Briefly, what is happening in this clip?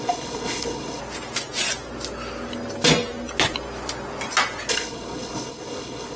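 Scattered clicks and knocks from parts being handled inside a refrigerator's freezer compartment, over a faint steady hum.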